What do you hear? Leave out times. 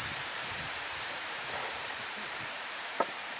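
Forest insects droning in a steady, high-pitched, unbroken single tone.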